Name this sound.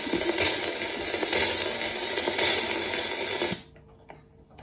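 record player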